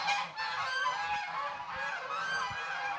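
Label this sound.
goose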